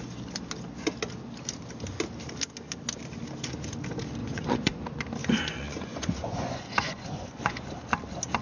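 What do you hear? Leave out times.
Irregular small plastic clicks and rattles of an oxygen sensor's wiring connector being pried open with a small flat-bladed screwdriver and handled.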